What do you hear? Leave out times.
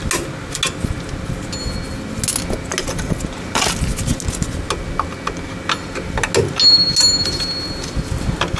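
Scattered metallic clicks and clinks of a 2016 Nissan Sentra's rear drum brake parts (shoes, return springs and adjuster) being handled and fitted by hand onto the backing plate.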